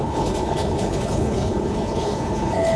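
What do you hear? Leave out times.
Inside a Kawasaki Heavy Industries C151 metro car running along the track: a steady rumble of wheels and running gear with faint clicks.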